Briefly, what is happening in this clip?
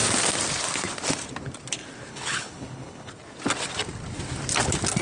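Hiking footsteps crunching on dry ground and brush, with gear clinking and rattling at the hiker's pack.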